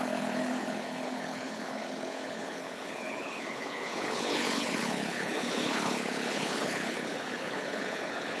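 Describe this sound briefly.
Street traffic.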